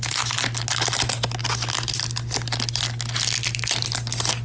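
Foil Pokémon booster pack wrapper being torn open and crinkled by hand: a run of sharp crackles that stops just before the end.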